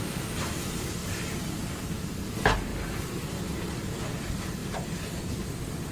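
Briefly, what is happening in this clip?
Onion soup sizzling in a stainless steel sauté pan as a wooden spatula stirs and scrapes through it while it reduces and thickens.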